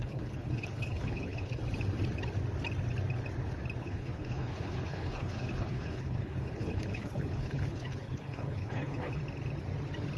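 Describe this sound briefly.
Steady low rumble of a moving vehicle heard from inside, with road and wind noise, and short horn toots from other traffic a few times.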